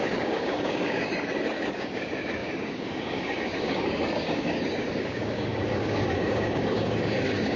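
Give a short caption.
CSX freight train passing.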